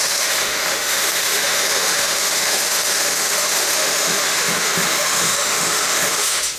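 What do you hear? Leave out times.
A long string of beads running across a tabletop and pouring off the edge, a continuous dense rattling clatter.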